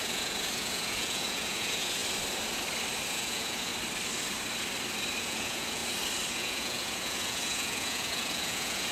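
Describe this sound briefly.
De Havilland Canada Dash 8-400 turboprop taxiing.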